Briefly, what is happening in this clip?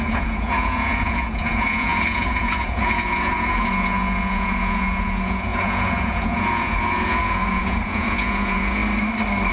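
Rally car's engine at full stage pace, heard inside the stripped, roll-caged cabin: revs climbing and dropping again and again as the driver works through the gears.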